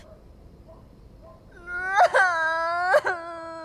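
A young woman crying aloud in drawn-out wailing sobs, starting about two seconds in after a near-silent pause.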